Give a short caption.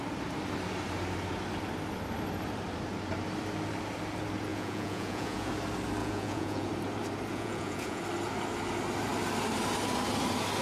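Street traffic: a steady low hum.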